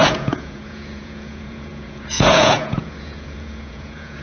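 Hand-held gas torch fired in two short blasts of about half a second each, one at the start and one about two and a half seconds in, each a hiss of flame that cuts in sharply.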